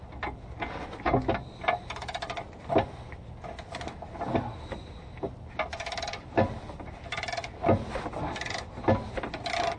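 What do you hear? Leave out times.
Hand ratchet wrench clicking in repeated runs as the torque arm bolts are run in and tightened.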